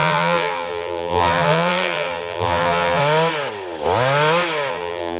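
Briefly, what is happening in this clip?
Two-stroke Maestro Plus CS6500L petrol chainsaw cutting through felled teak branches.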